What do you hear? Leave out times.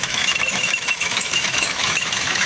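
Horse-drawn buggy moving along a gravel drive: hooves and wooden spoked wheels crunching on gravel and the cart rattling, a steady jumble of small clicks, with a thin steady high tone underneath.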